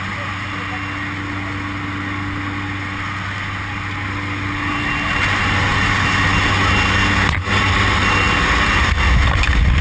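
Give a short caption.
Freefall wind rushing loudly over a skydiver's helmet-mounted camera microphone.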